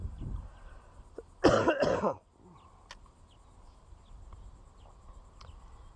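A person coughs once, close and loud, about two seconds in: a short harsh cough in two quick pulses, from someone with a cold going round.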